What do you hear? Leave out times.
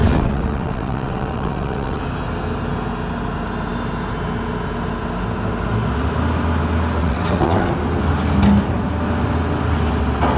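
Doosan hydraulic crawler excavators' diesel engines running steadily.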